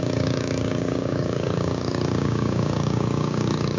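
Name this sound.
boat engine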